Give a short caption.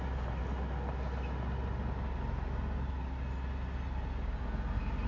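Diesel engines of earthmoving machinery, a bulldozer and dump trucks, running steadily at work, the engine note rising and falling now and then.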